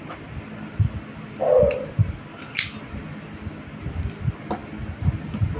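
Handling noise from a metal airsoft revolver as its grip panel is taken off to reach the CO2 cartridge: scattered clicks and light knocks. The loudest moment is a short burst about one and a half seconds in, followed by a sharp click about a second later.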